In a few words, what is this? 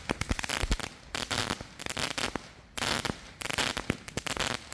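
fireworks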